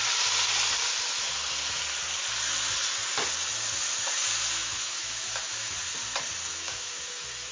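Chopped seasoning and string beans hitting hot oil in a pot, sizzling loudly from the moment they land and easing off slowly, while a spoon stirs them and clicks against the pot a few times.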